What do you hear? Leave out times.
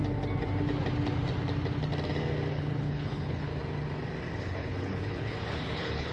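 Dense rumbling noise closing the track, slowly getting quieter.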